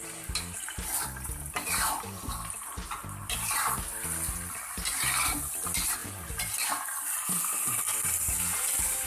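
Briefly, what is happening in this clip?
Metal spatula scraping and clinking against a wok as shrimp in spice paste are stirred and fried.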